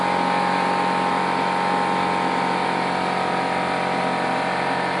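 A motor-driven machine running steadily, a constant hum with a hiss over it that does not change.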